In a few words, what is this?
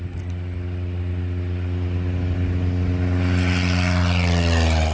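vehicle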